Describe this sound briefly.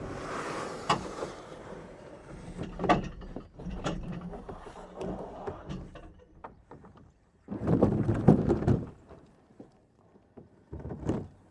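Plastic Old Town Topwater kayak being handled.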